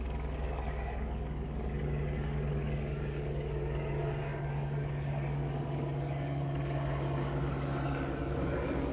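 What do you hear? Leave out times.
Low engine rumble with a steady hum underneath.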